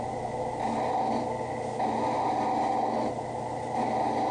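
Benchtop drill press running a sanding drum, with a leather holster's edge pressed against the drum by hand: a rasping sanding noise over a steady motor hum. The rasp swells and fades about three times as the edge is worked in passes.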